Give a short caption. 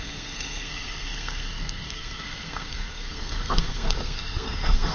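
Underwater sound through a camera housing: a faint, sparse crackle of small clicks over a low rush.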